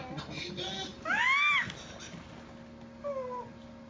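A one-year-old's high-pitched squeal that rises and falls, about a second in and lasting about half a second, then a softer short falling vocal sound near the end.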